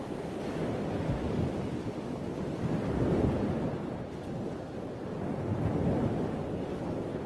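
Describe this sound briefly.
Sea waves washing on the shore with wind.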